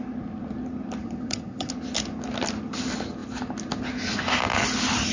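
Pages of a hardcover picture book being handled and turned: soft paper rustling and sliding with small clicks, louder over the last two seconds, above a faint steady low hum.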